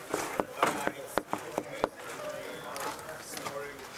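Knuckles knocking on a glass dressing-room door: about six sharp knocks in the first two seconds, then a pause.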